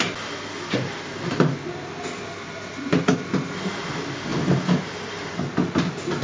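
Metal-edged plywood shipping crate being opened by hand: a string of irregular knocks, clicks and scrapes as the lid is worked loose and lifted.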